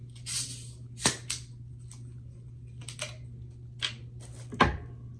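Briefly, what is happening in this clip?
Sharp clicks and short crackles of a plastic soda bottle being handled, its cap worked open, and the soda poured into a glass of ice.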